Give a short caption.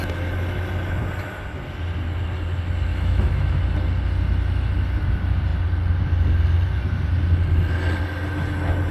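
A steady low rumble from an earthworks site, with excavators and dump trucks working at a distance.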